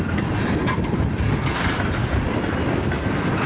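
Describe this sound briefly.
Freight train tank cars rolling past.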